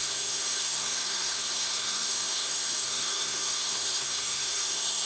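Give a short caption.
Hercules 4.5-inch angle grinder with a Lenox Metal Max blade.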